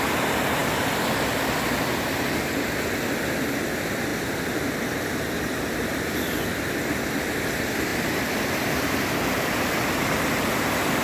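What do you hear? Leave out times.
Flooded creek in spate, whitewater rushing steadily over and around rocks.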